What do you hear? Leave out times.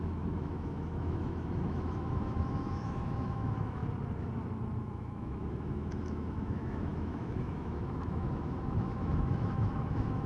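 Motorcycle engine running steadily while riding, with a low rumble of wind and road noise.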